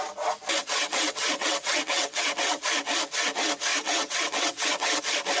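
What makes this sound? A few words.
saw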